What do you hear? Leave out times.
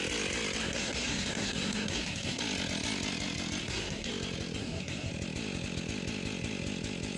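Two-stroke chainsaw idling with an even pulse.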